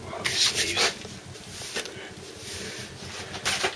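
Hands scraping and rustling loose compost in a plastic tub, in a few short bursts.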